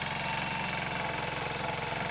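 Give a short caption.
Engine of a Yağmur YET-510 walk-behind rotary tiller running steadily under load as its tines churn through garden soil.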